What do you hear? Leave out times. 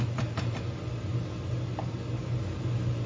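Steady low hum of kitchen equipment around a pot of crab simmering in coconut milk on a gas hob, with a few sharp knocks of a utensil against the pot.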